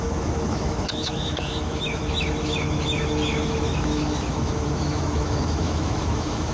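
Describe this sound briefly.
Outdoor night ambience: a steady, high chirring of insects over a low background hum.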